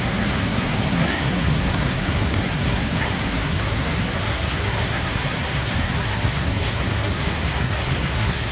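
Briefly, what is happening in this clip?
Steady rain falling on a garden.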